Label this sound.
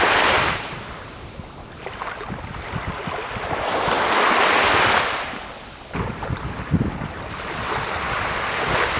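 waves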